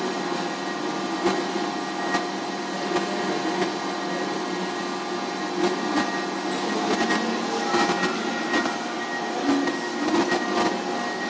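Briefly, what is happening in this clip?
Steady drone of paper-plant machinery, several fixed tones held throughout, under frequent irregular knocks and clatters.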